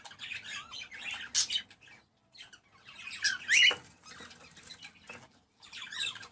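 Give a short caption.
Cockatiels chirping and squawking in bouts of rapid, high warbling calls with short pauses between them.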